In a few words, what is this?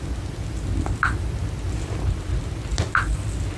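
phone tap sound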